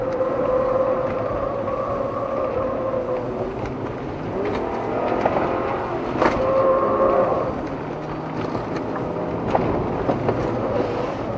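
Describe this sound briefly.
Hyundai Santa Fe's engine, heard from inside the cabin, being driven hard: the revs climb and drop again and again as the car accelerates and slows. A few sharp knocks cut through it.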